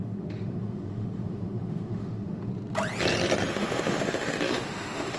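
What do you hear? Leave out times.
Electric hand mixer running, its wire beaters whipping margarine in a plastic bowl as it is creamed until pale.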